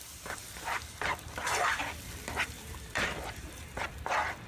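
Sliced onions in sweet chili sauce sizzling in a frying pan while a utensil stirs them, scraping across the pan in quick, irregular strokes, with one sharper clack a little past three seconds in.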